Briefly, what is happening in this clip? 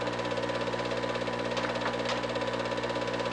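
Home-movie film projector running steadily: a constant motor hum with the fast, even clatter of its film-advance mechanism.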